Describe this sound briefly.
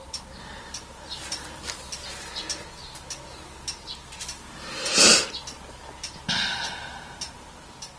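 A clock ticking steadily and faintly, with a few brief soft rushing noises.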